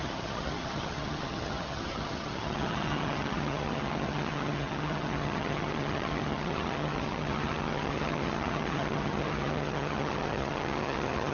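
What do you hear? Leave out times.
Waterfall rushing, a dense steady hiss of falling water.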